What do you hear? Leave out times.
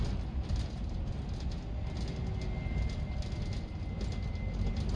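Scania N94UB single-deck bus's rear-mounted diesel engine working hard under load, heard from inside the saloon, with a deep rumble and interior panels rattling.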